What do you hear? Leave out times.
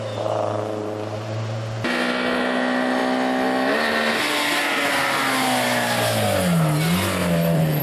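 A hillclimb racing hatchback's engine at full throttle, the revs climbing and dropping with gear changes and through the bends, in several passes joined by abrupt cuts.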